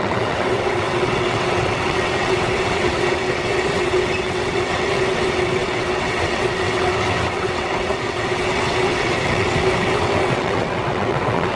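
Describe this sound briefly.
Container flat wagons of a long freight train rolling past at close range, with steady wheel-on-rail noise and clickety-clack over the rail joints.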